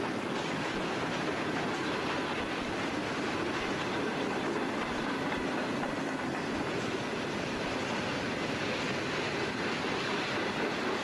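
Freight train's boxcars, covered hoppers and tank cars rolling past, a steady, loud noise of steel wheels on the rails that doesn't let up.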